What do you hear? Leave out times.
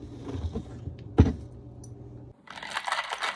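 A single sharp knock.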